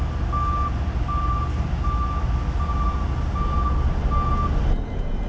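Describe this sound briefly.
Diesel locomotive engine rumbling steadily.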